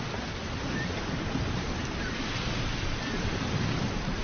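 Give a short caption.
Steady rushing noise, even and unbroken, with no tones or rhythm in it.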